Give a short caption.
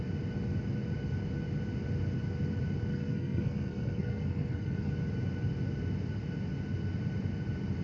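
Cabin noise of a jet airliner in flight: a steady rush of engine and airflow noise with a few constant whining tones over it.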